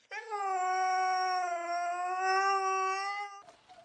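A Siberian husky howling: one long, steady howl of about three seconds that cuts off abruptly.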